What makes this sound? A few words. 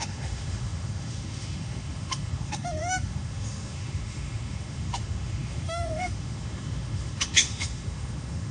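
monkey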